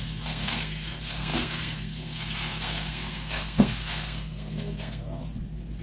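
Dry, crackly rustling of green rice flakes (cốm dẹp) moistened with coconut water being tossed and mixed in a bowl, with one short knock about three and a half seconds in.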